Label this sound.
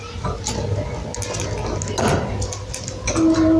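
budgie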